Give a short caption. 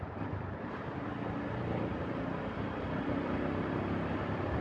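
Rusi Gamma 200 motorcycle ride: steady wind and road rush over the microphone with the engine running underneath.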